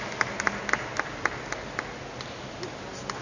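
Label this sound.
diving splash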